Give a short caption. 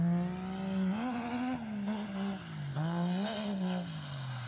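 Drift cars' engines revving hard, the pitch rising and falling again and again as the throttle is worked through slides, with tyre squeal.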